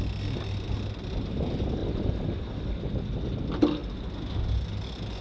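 Steady low rumble of a boat under way offshore, engine and wind noise together, with one sharp knock about three and a half seconds in.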